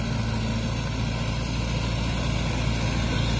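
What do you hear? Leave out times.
Kubota MU5502 tractor's four-cylinder diesel engine running steadily as it drives a rotavator through flooded, muddy paddy.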